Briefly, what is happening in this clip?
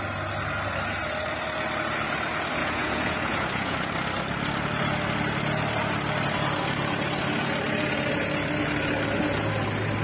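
Diesel farm tractor engine running under load, growing louder as it comes close, its pitch rising and falling briefly a little before the sound cuts off abruptly. After the cut it runs on more faintly and steadily while the tipper trailer unloads soil.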